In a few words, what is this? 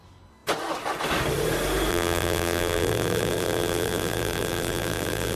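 car engine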